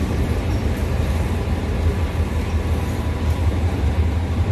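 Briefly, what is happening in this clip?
Diesel train running close by: a steady low engine rumble with a faint constant whine on top.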